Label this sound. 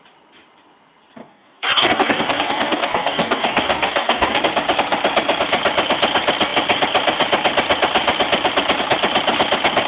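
motorcycle engine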